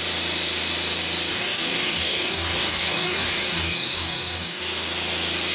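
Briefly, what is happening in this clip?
Table saw running steadily with a high whine, crosscutting a small hardwood block to length on a sled.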